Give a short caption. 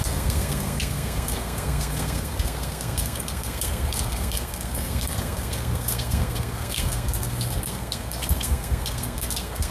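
Rain falling in a storm, with close drops striking in sharp ticks over a steady low rumble.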